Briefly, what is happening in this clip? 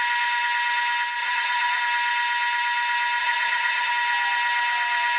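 Boring bar cutting inside a mild steel bore on a 12-inch Atlas metal lathe, giving a steady high-pitched whine.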